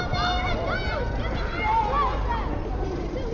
Rondje Tellegenbuurt, Amsterdam, Nederland - Hard versus Zacht / Hard versus Soft
(description in English below)
Dit gebied zit vol tegenstrijdigheden. Het ene moment sta je op een plein vol spelende kinderen, het andere moment bevindt je je in een oase van rust. Het hofje laat geluid van buiten nauwelijks toe.
This area is full of contradictions. One moment you'll find yourself on a square loaded with playing and screaming children, the other moment you're in an oasis of silence. The courtyard hardly allows any sounds from outside.
Amsterdam, The Netherlands